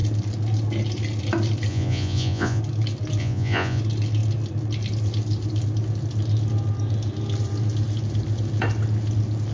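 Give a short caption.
Cornflour-coated chicken pieces deep-frying in hot oil in a wok, a steady sizzling hiss, with a few sharp clicks and a steady low hum underneath.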